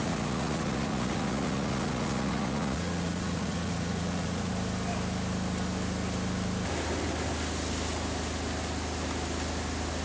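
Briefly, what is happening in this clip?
Fire engine engines and pumps running with a steady low hum over a hiss of water spraying from hoses; the hum changes pitch abruptly several times.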